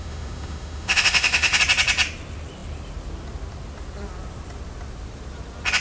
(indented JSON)
{
  "title": "Saint-Martin-de-Nigelles, France - Anxious magpie",
  "date": "2018-07-19 10:50:00",
  "description": "Near the nest, an anxious magpie, because I stay here since ten minutes without moving.",
  "latitude": "48.62",
  "longitude": "1.60",
  "altitude": "130",
  "timezone": "Europe/Paris"
}